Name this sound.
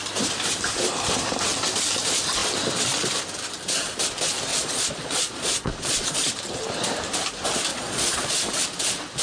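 handling noise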